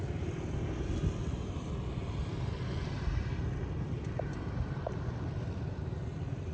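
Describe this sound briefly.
Steady low outdoor rumble.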